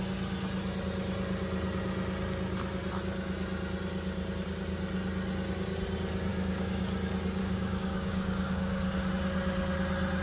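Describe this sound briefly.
A 1997 Mitsubishi Minicab kei truck's small three-cylinder engine idling steadily.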